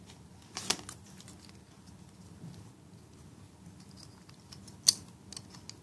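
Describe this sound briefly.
Small plastic clicks and snaps, scattered and irregular, of a LEGO-compatible block robot toy's parts being handled and pressed together during assembly.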